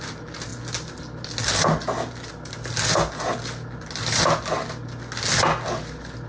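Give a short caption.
Kitchen knife chopping romaine lettuce on a wooden cutting board.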